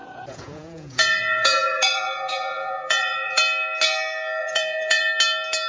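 Hindu temple bell rung repeatedly by hand. Starting about a second in, there are roughly ten strikes in quick, uneven succession, each ringing on into the next.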